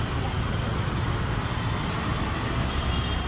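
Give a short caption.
Steady roadside traffic noise, a continuous low rumble with no distinct events.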